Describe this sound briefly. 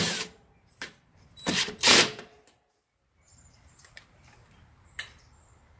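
DeWalt cordless drill/driver driving screws through screen door hinges into a door frame.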